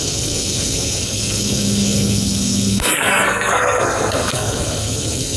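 A single shot from a CZ 457 MTR .22 LR bolt-action rifle about two and a half seconds in, with a short echo after it. Two faint clicks follow about a second and a half later.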